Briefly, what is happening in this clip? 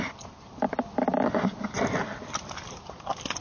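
Yellow Hunter rubber wellington boots squelching in thick mud as they tread and shift, in irregular wet bursts.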